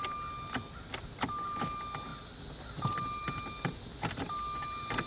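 A 2003 Jaguar S-Type's dashboard warning chime sounding with the key on: a single high tone about a second long, four times, roughly every second and a half. There is no starter or engine sound with it, because the car does not crank.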